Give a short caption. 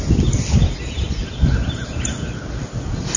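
Outdoor ambience: uneven low rumbling like wind on the microphone, with a few faint, very short high chirps now and then.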